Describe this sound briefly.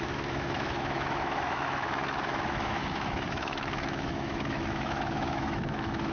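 Eurocopter AS350 single-engine helicopter hovering with an external load slung on a long line: loud, steady rotor noise and engine hum.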